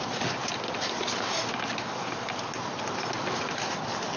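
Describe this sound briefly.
Irregular small clicks and rustling as hands work plastic cable ties and the plastic magnet housings around a ribbed rubber air intake hose.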